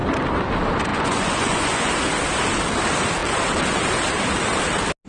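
Steady rushing wind on the microphone of a moving motorbike, drowning out the engine. It cuts out completely for an instant near the end.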